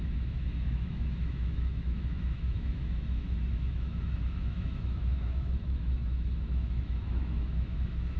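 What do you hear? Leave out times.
Steady low rumble of a passenger train running at speed, heard inside the carriage, with a few light clicks now and then.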